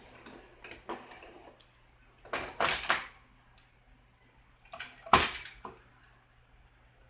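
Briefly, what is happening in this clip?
Plastic LEGO bricks and parts clattering: a few light clicks.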